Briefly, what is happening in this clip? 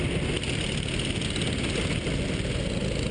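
Go-kart engine running continuously at speed through a lap, heard from the driver's helmet camera as a steady, loud rumble with no pauses.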